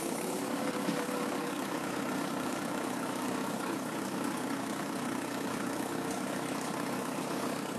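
Farm tractor's diesel engine running steadily while it drives slowly, its pitch rising a little just after the start and then holding even.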